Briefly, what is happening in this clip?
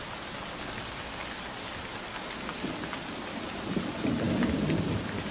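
Steady hiss of falling rain.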